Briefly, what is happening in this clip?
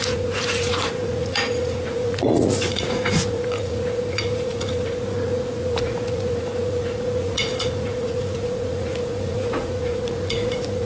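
Tableware being handled: a spoon stirring and scraping in a ceramic bowl and dishes being set down.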